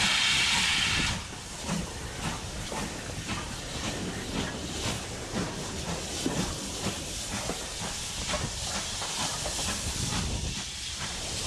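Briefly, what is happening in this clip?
Steam locomotive 7828 Odney Manor, a GWR Manor class 4-6-0, pulling away slowly, heard from the train behind its tender.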